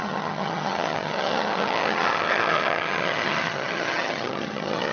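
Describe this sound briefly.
Modified dirt-track race cars racing on a dirt oval, their engines running hard with the pitch rising and falling as they come off and into the turns.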